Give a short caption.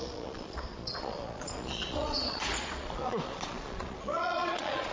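Table tennis ball ticking off the bats and the table in quick rallies, many sharp clicks in a hall that echoes, with voices alongside.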